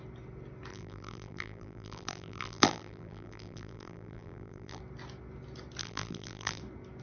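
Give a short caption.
A German shorthaired pointer chewing and crunching the leftover bits of a dehydrated pork neck bone.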